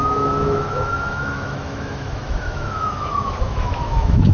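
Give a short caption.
A siren wailing slowly up and down in the distance over a low rumble.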